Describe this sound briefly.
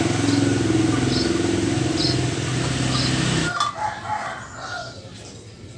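Domestic chickens.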